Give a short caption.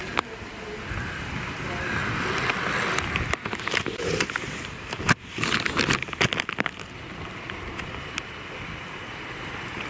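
Wind gusting over the microphone, with crackling buffets and low rumbles, as a road racing bicycle and a car go by.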